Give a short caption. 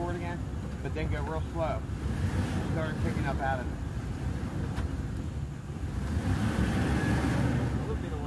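Dodge Ram 1500 V8 pickup's engine running under load and revving up in three long swells as the truck, stuck in deep mud, is driven back and forth to rock it free.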